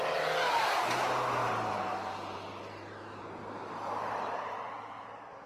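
Car passing close by at speed on a highway, a loud rush that peaks about a second in with its pitch dropping as it goes by, then a second, quieter pass about four seconds in before the traffic noise fades.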